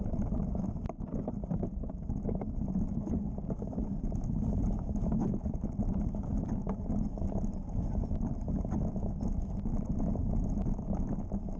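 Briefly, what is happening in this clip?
Mountain bike clattering downhill over rough dirt trail: a continuous irregular rattle and knocking of chain, frame and tyres over roots and stones.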